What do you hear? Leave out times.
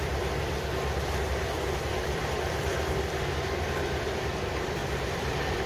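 Harbour ambience: a steady low engine rumble with an even wash of wind and water noise over it.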